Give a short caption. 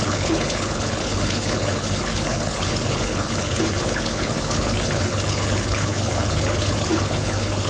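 A pot of coconut curry bubbling on the stove: steady bubbling with scattered small pops over a low steady hum.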